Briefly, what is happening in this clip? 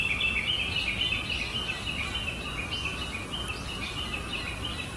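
Small songbirds calling over a faint steady hiss.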